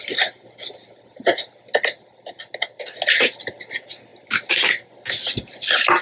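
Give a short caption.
Cardstock and patterned paper being handled and rubbed on a cutting mat: intermittent rustles, scrapes and light taps.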